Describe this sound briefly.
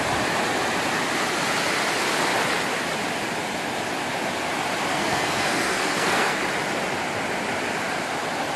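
Small sea waves breaking and washing up a sandy beach.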